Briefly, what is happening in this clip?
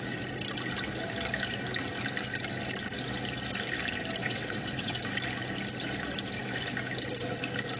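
Aquarium air bubbler: bubbles rising and breaking at the surface in a steady stream of small water pops and trickling, with a low steady hum underneath.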